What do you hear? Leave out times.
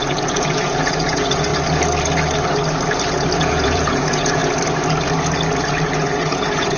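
Kitchen faucet with a spray-head aerator running steadily, its thin spray splashing onto a plate in a stainless steel sink.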